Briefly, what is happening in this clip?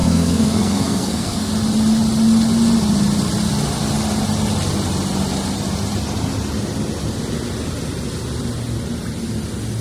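Steady rush of floodwater draining into a roadside culvert.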